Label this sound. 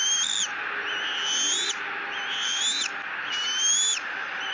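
bald eagle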